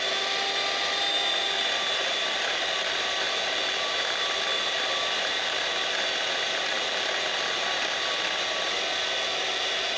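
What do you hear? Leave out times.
Panasonic electric hand mixer running steadily, its beaters whipping instant coffee, sugar and a little hot water in a glass bowl as the mixture turns pale and frothy.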